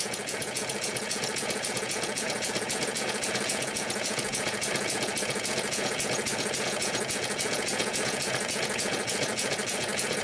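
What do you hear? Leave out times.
Eachine ET1 model gas hit-and-miss engine spun over by its belted 12 V DC electric starter motor in two short bursts.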